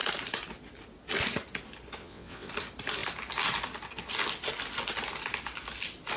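Hockey card pack wrapper crinkling and tearing as it is opened by hand, in irregular crackles with a louder rip about a second in and a brief lull before the crinkling picks up again.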